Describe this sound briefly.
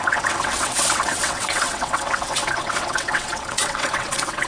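A metal slotted spoon scraping and clinking in an aluminium pot of simmering curried pig's trotters and butter beans, stirring the stew off the bottom where it is starting to stick.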